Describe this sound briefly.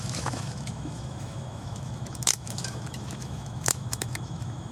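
Small dry sticks and twigs rustling and scraping as they are set into a stainless steel folding wood stove.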